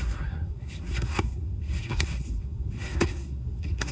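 Glossy baseball trading cards being slid one behind another in the hands, giving faint papery swishes and a few light clicks of card edges.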